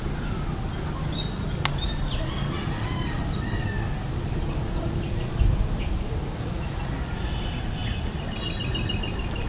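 Outdoor ambience: a steady low rumble of wind on the microphone, with scattered short bird chirps and, near the end, a quick run of rapid chirps.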